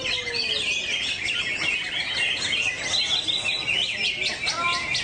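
Cucak ijo (green leafbird) singing: a rapid, unbroken stream of high chirps and trills.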